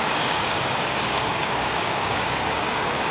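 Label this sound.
crickets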